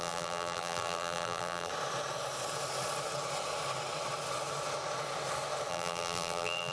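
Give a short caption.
Saxon class I K No. 54 narrow-gauge steam locomotive standing with a steady hiss of steam.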